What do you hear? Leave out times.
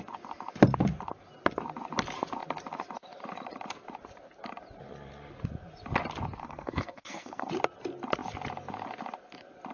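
A warthog squealing in distress in repeated short bursts while caught in a leopard's jaws and not yet dead.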